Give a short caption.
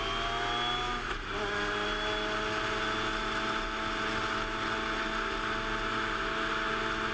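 Formula Mazda race car's rotary engine heard onboard, pulling hard through the gears.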